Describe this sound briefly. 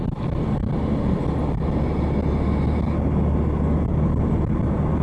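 A car heard from inside its cabin while driving, engine and tyre noise together.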